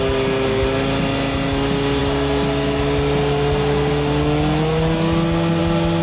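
Portable fire pump's engine running steadily at high revs, driving water through the hoses to the targets. Its pitch steps up slightly about five seconds in, and it cuts off abruptly near the end.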